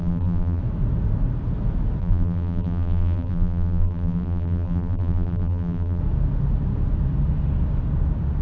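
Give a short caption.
Jaguar XF 2.7 V6 diesel under way, heard from inside the cabin: a steady low engine drone with tyre and road noise.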